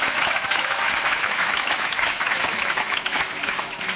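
Audience applauding: dense clapping that slowly thins and fades toward the end.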